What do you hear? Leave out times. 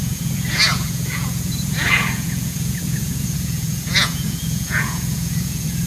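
A series of short wild animal calls, about seven, each falling in pitch.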